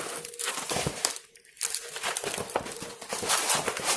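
Crinkling and crackling of a diamond-painting canvas and its plastic cover film as it is handled and rolled back against its curl, with a brief pause about one and a half seconds in.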